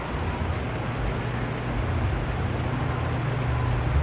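Steady background noise with a low, even hum and no distinct events: room tone.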